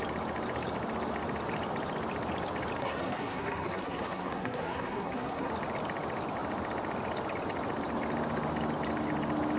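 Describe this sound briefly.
Small forest brook running steadily, an even rush of flowing water.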